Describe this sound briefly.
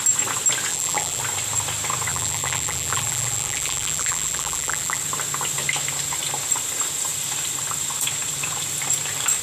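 Semolina biscuits deep-frying in oil on low heat: quiet, steady sizzling with scattered crackles and pops, over a low hum.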